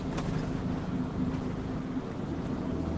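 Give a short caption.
Mitsubishi Fuso Super Great tractor unit's diesel engine running steadily under way, heard from inside the cab.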